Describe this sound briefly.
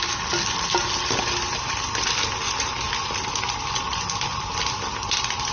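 Grated potato batter frying in hot oil in a nonstick pan, a steady sizzle with many small crackles.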